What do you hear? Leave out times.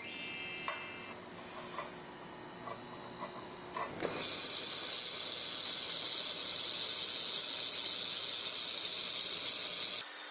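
JASIC WF-22L handheld laser welder welding steel with wire feed: a loud, steady hissing of the weld, broken by sudden cuts into quieter stretches of low hum with a few clicks.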